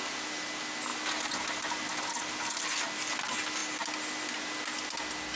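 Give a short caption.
Clear plastic transfer tape being handled and pressed onto a corrugated steel garage door.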